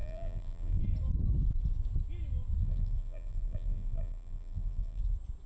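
Hunting hounds baying on a rabbit's trail: a string of short pitched cries that rise and fall, coming mostly in the first two-thirds, over a loud low rumble.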